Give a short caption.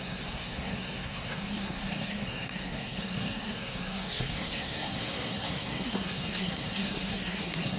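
Outdoor ambience.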